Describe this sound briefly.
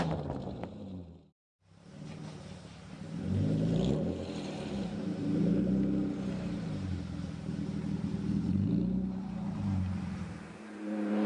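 A 1999 BMW M3's straight-six engine through straight-piped exhaust, revved again and again, the pitch climbing and falling with each blip.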